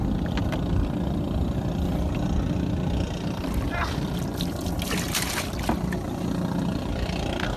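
Small fishing boat's engine idling steadily, with a few sharp knocks around the middle as a mesh catch bag is hauled up over the side.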